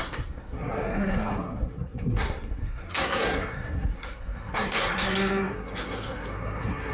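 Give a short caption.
A cow mooing loudly several times, each call rising and falling.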